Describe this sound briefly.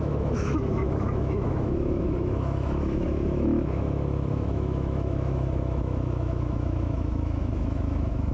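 Honda dirt bike engine running under way, its pitch rising and falling with the throttle, over wind and rattle.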